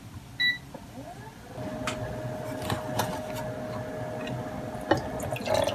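A sharp click, then an induction hob gives a short beep as it is switched on and settles into a steady electrical tone with a low hum while heating a stainless steel saucepan. Near the end, water starts pouring from a plastic measuring jug into the pan.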